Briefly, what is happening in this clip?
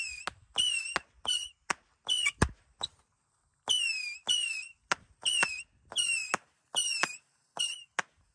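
Saturn missile battery firing.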